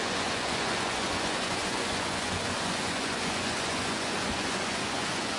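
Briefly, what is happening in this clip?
Whitewater rushing steadily through a steep creek's rapids and drops.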